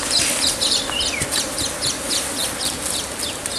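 Birds chirping in quick, repeated down-slurred notes, over a faint steady buzz.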